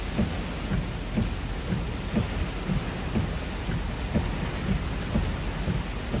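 Heavy wind-driven rain pouring steadily onto pavement, with gusts of wind rumbling unevenly against the microphone.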